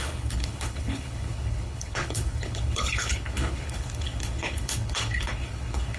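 Scattered light clinks and knocks of metal kitchen utensils and steel bowls, most of them between about two and five and a half seconds in, over a steady low hum.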